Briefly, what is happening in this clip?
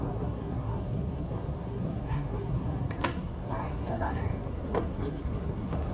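Steady rumble of idling cars and traffic, with indistinct voices now and then.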